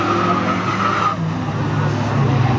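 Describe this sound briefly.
Citroën Saxo rally car sliding through a wet bend.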